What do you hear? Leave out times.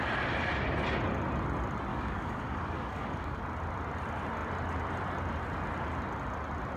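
Freight cars of a BNSF grain train rolling over a steel truss bridge.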